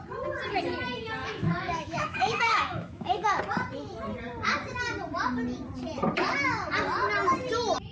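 Several young children talking and calling out over one another, their voices overlapping throughout.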